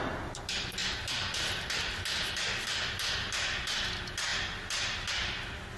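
Hammering: a quick, even run of about eighteen sharp blows, about four a second, that stops near the end.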